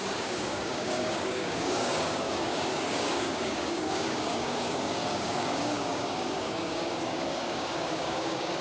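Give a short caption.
A field of 360 sprint cars racing on a dirt oval, their V8 engines running hard together, the engine notes rising and falling as the cars go through the turns.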